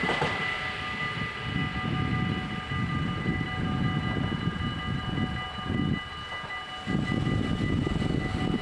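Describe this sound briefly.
Level crossing bells ringing steadily while a Protos electric multiple unit passes.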